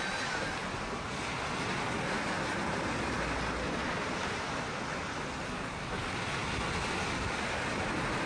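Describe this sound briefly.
Small ocean waves breaking and washing over the shallows.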